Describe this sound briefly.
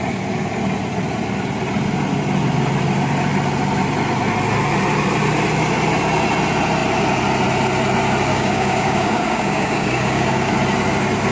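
Dump truck's diesel engine revving up to drive the hydraulic hoist as the tipper bed raises and the load tips out.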